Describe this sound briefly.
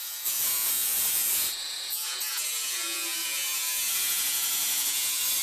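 Angle grinder cutting through black steel stovepipe, a loud, harsh grinding whine whose pitch wavers as the disc bites, with a few brief dips.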